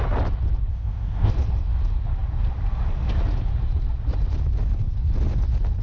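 Heavy wind buffeting on the microphone of a camera held out of a passenger train coach moving at speed, over the coach's running rumble. Scattered short clanks break through every second or two.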